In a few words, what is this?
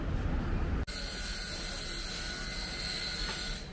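ambient noise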